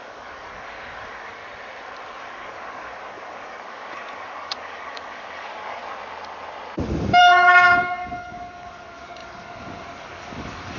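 A DE24000-class diesel locomotive approaches with a steady, slowly building rumble. About two-thirds of the way in its air horn sounds one sudden blast, loud for about a second and then fading away. Heavier engine and train rumble follows near the end.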